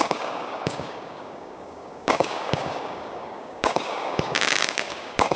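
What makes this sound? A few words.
firework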